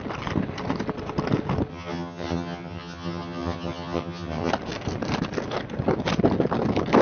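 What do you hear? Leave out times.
Porsche 991.2 GT3's 4.0-litre flat-six at high revs inside the cabin.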